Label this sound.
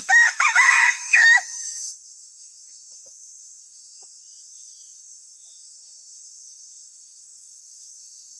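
rooster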